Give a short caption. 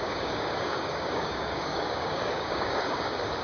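Rapids on the Milwaukee River: fast water rushing in a steady, even hiss, with no breaks or changes.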